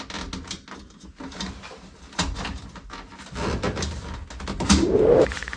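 Irregular clicks and knocks as a chrome trim strip is handled and pressed onto its clips on a classic Mini's interior trim panel.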